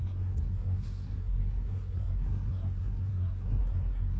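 Engine of a 1995 Four Winns Horizon bowrider running steadily, heard from aboard as a low, even drone.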